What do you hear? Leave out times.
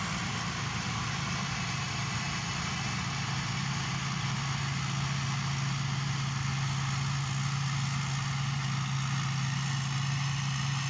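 Rice combine harvester running steadily while harvesting.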